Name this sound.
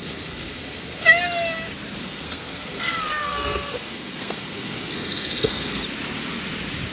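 cat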